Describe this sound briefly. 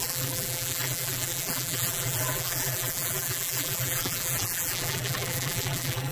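Rice and biryani masala frying and sizzling in an aluminium kadai while a metal spatula stirs and scrapes through it, with a few sharp clicks of the spatula against the pan, over a steady low hum.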